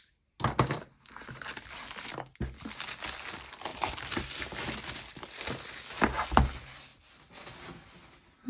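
Clear plastic shrink wrap being pulled off a boxed journal and crumpled, crinkling throughout with a couple of sharp snaps.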